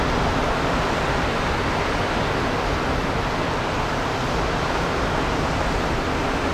Cleveland Way, Whitby, UK - incoming tide on a slipway ...
incoming tide on a slip way ... SASS ... background noise ... footfall ... dog walkers etc ...